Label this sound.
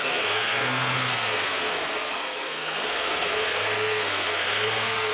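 car engine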